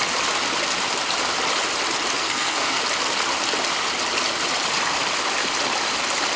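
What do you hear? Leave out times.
Waterfall with several cascades falling into a pool, a steady, even rush of falling and splashing water with no change in level.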